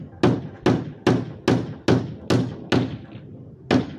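Estwing hammer driving wire nails into wooden boards: about a dozen sharp, even blows at roughly two and a half a second, with a short pause about three seconds in.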